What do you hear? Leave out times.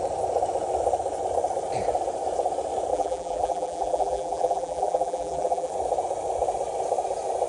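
RC dump truck's electric motor and gearbox whirring steadily as it drives, a constant, slightly rattling buzz.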